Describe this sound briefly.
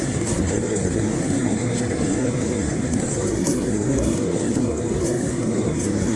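Steady low rumble of tyre and engine noise inside the cabin of a moving car, picked up by a smartphone.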